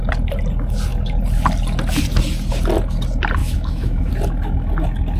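Nylon gill net and freshly caught fish being handled at a boat's side: scattered small clicks, rustles and drips over a steady low hum.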